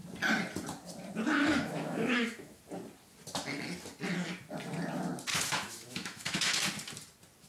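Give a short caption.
Several puppies growling and yapping in irregular bursts as they play-fight, with a few sharp noisy bursts.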